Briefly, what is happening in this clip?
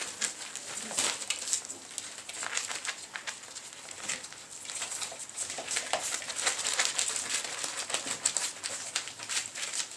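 A litter of poodle puppies at rough play: a plastic sheet crinkling and rustling as they tug at it, paws scrabbling on the floor, and now and then small squeaks and grumbles from the pups.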